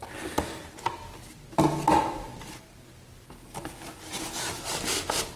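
Cardboard box-set packaging being handled and slid over a wooden tabletop: faint rubbing and light knocks, with a louder knock about one and a half seconds in and a soft rustling slide near the end.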